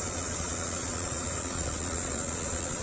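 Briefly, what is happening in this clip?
Steady high-pitched, insect-like whine with a low hum underneath, unchanging throughout.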